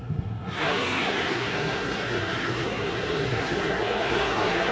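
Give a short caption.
Super Heavy booster venting gas from the top of its tank.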